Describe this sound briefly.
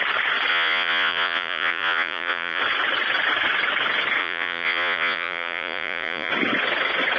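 Nissan Sani 4x4's engine running steadily as it drives slowly off-road, heard from inside the cab.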